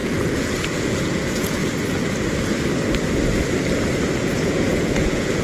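Steady rush of the South Fork American River in major flood, with floodwater running fast close by and rain falling on the wet ground.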